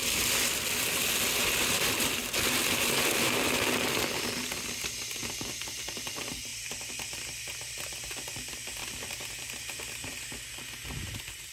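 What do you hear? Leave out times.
Air hissing out of a foil Mylar balloon through a straw pushed into its fill valve, with the foil crinkling under pressing hands.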